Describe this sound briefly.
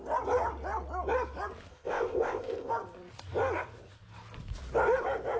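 A dog barking repeatedly, many short barks and yips in quick succession.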